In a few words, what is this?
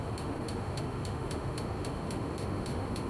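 clicks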